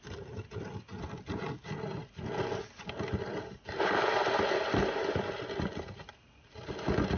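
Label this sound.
bearing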